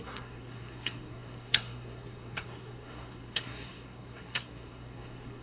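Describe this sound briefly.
A person chewing a bite of a meat snack stick with the mouth closed: scattered soft mouth clicks and smacks at uneven intervals, over a steady low room hum.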